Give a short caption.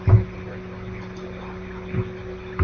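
Steady electrical hum with about six short, low thumps scattered through it.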